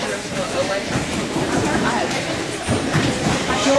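Wrestling-room din in a large hall: indistinct overlapping voices with scuffs and a few thuds of bodies on the mats.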